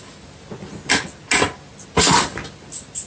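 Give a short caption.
Screwdriver tightening the screw of a hose clamp on a rubber gas hose at a portable gas heater's inlet: about ten small clicks and scrapes at irregular intervals.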